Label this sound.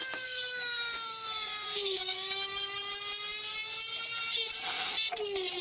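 pulse motor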